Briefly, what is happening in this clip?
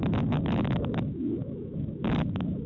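Mountain bike ridden over a rough trail: a loud, continuous low rumble of wind and jolting on the riding camera's microphone, with sharp clicks and knocks as the bike rattles over bumps.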